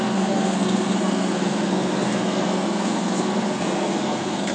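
Steady drone inside an airport apron bus: its engine and running noise, with a constant low hum.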